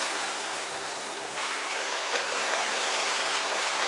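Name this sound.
river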